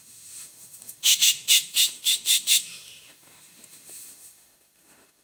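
Cat giving a quick run of about seven short, harsh, high-pitched cries, starting about one and a half seconds in, then fainter rustling.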